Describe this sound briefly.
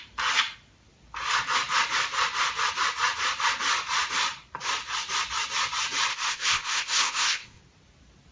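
Sandpaper rubbing over a model glider wing's leading edge in quick, even back-and-forth strokes. The strokes come in several long spells with short pauses between them. This is light finish-sanding, taken down until the marker and tape just break through.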